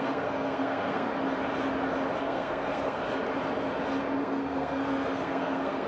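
An airliner's engines running steadily: a constant rushing noise with a steady drone underneath.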